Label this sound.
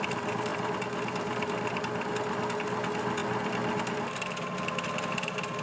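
line winder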